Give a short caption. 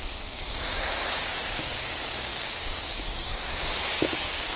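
Softened ramen noodles sizzling in hot coconut oil on a Cuisinart 360 XL griddle's flat top.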